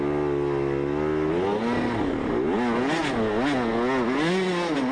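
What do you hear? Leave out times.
Dirt bike engine revving up and down as it is ridden, its pitch rising and falling with the throttle.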